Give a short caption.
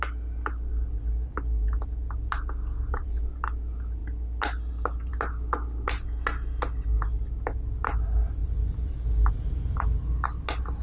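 Silicone pop-it fidget toy bubbles popping one at a time under fingertips.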